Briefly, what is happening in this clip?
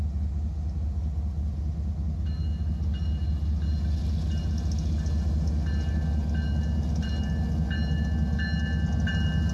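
Freight train's diesel locomotives approaching and passing with a heavy, steady low rumble.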